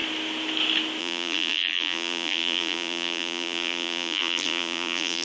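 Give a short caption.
A cat licking and grooming another cat's fur: irregular small wet clicks and rustles in short clusters, over a faint steady hum.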